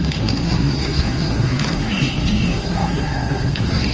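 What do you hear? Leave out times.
Steady outdoor background noise with a faint high-pitched insect drone that comes and goes, and a few short, faint bird chirps. A few soft clicks come from hands handling a black plastic plant polybag.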